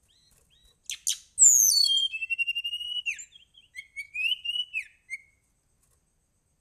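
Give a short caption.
Brown-chested jungle flycatcher (SRDC) singing: bursts of high, varied whistles, fast trills, rising and falling glides and sharp chips, separated by short pauses.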